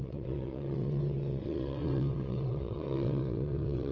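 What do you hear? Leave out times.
Motorboat engine running, a loud steady low hum that wavers in strength.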